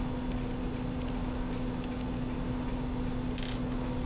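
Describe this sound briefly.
Steady background hum with faint, scattered clicks and taps from small hand work on a laptop screen's metal bracket and its screws.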